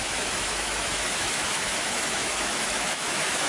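Heavy rain pouring down, a steady loud hiss.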